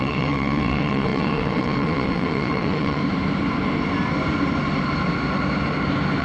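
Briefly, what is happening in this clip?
Inside a Bombardier Innovia ART 200 metro car running underground: a steady loud running noise with several steady humming tones.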